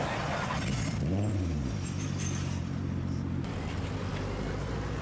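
A car engine rumbling at low revs, with a short rev that rises and falls about one and a half seconds in before settling back to a steady low note.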